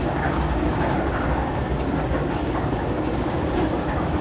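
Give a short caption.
Diesel-hydraulic rack locomotive of the Snowdon Mountain Railway running on the rack track, its engine humming steadily under scattered wheel and rail clicks and clanks, growing louder.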